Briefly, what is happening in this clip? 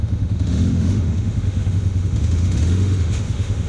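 Quad ATV engine running as it drives slowly along a muddy trail, with some rattling.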